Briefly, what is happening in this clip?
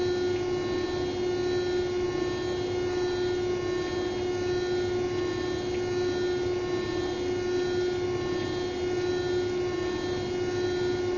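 Glass CNC milling machine's spindle running a steady whine while its cutter grinds thick glass under a spray of coolant water.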